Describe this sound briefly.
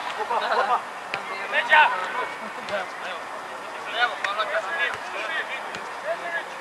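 Footballers shouting and calling to each other across the pitch, with a few sharp knocks of a football being kicked.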